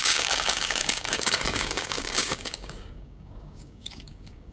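Foil trading-card pack being torn open and crinkled, a dense crackle that fades out about three seconds in.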